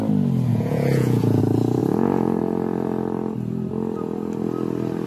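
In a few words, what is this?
motorcycle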